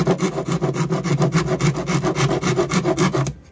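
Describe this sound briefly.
Hand file rasping back and forth in quick, loud strokes against the edge of a camper van's battery compartment opening, filing away material to give the battery posts clearance.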